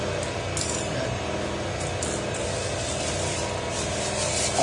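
Small portable generator engine running steadily, heard from inside the house. Over it come short bursts of rubbing and scraping as plastic plug and outlet parts are handled on a tiled floor.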